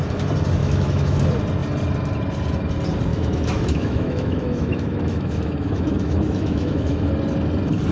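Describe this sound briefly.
Inside a moving city bus: the engine's steady drone with road noise.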